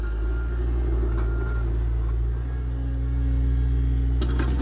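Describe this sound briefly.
Caterpillar 906 compact wheel loader's diesel engine running, its speed rising and falling as the machine manoeuvres.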